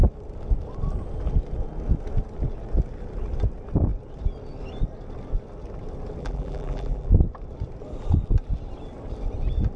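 Wind buffeting the microphone of a camera riding on a moving bicycle: a steady low rush broken by many irregular gusty thumps.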